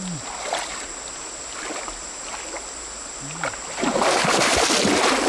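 River water stirred by a person wading, then a loud splashing for about a second and a half, starting about four seconds in, as he lunges and plunges his hands into the shallow water.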